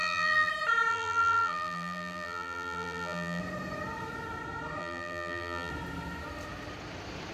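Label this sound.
siren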